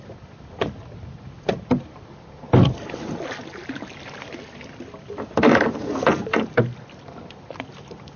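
Homemade stake driver, a 3-inch tube with holes drilled in it, being driven down over a bamboo stake into the lake bottom: separate knocks about once a second, the loudest about two and a half seconds in, then a louder cluster of knocks with water sloshing out of the tube around five and a half to six and a half seconds in.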